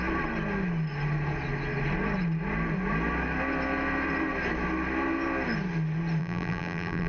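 Onboard sound of a Can-Am side-by-side driving hard on a rough sand track. The engine's pitch falls and rises several times as the throttle comes off and goes back on, staying high through the middle and dropping lower near the end, over a steady low rumble.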